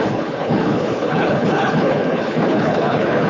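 Football crowd in the stands: many voices at once, overlapping shouts and chants with no single speaker standing out.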